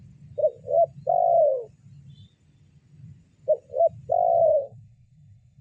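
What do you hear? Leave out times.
Spotted dove cooing.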